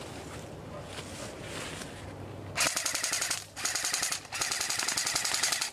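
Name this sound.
airsoft gun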